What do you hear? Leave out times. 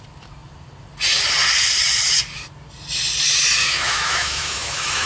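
A jet of air or spray hissing in two bursts.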